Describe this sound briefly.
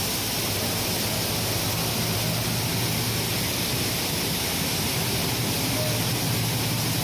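Automatic grain-cleaning plant running: the grader/destoner decks shaking grain through, with bucket elevators working, giving a steady mechanical hum under an even hiss.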